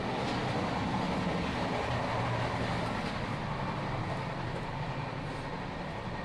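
Loud, steady running noise of a moving passenger train, heard from inside the vestibule between coaches.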